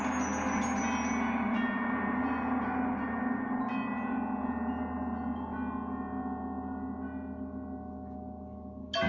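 Percussion ensemble playing metallic struck instruments: a chord of many ringing tones slowly dies away with a few soft mallet strokes. About nine seconds in comes a sudden loud strike that rings on.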